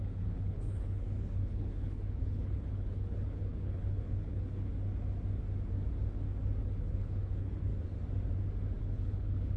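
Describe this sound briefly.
Steady low rumble with an even hiss over it: the background noise of a large hall, with no distinct event.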